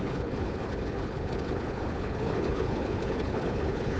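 Steady background noise, an even hiss with no distinct events, swelling slightly in the second half.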